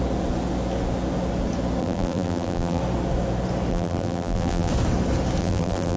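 A steady low hum with no distinct event, apart from a brief slight rise about five seconds in.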